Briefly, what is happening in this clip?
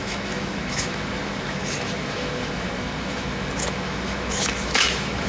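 Scissors snipping a disposable surgical mask and its elastic ear loops.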